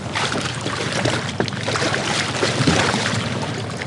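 Water splashing and sloshing, with scattered sharp knocks, as a hooked muskie thrashes beside a kayak during a fumbled netting. The commotion eases off near the end.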